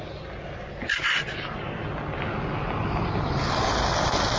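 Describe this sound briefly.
A Jeep drives past on a gravel road.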